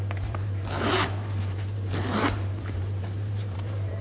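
Zipper on a handmade fabric makeup bag being pulled open in two short strokes, about one and two seconds in.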